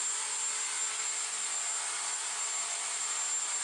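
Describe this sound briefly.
Jigsaw running without a break as it cuts a curve through a thin template board, a steady mechanical noise with a high, even motor whine.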